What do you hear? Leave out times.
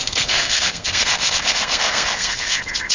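Damp coarse salt crunching and scraping as hands scoop it and press it flat onto a metal tray, in many short grainy strokes.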